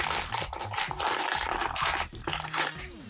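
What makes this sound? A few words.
foil wrapper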